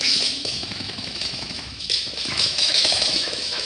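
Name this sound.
dog claws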